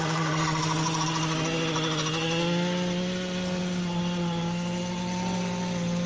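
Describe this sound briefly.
A small motor-driven power tool runs at a steady high pitch.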